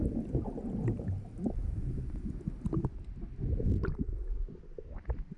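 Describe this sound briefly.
Muffled water sounds heard through a waterproof action-camera housing moved about just under the sea surface: low gurgling and rumbling with small irregular knocks and splashes.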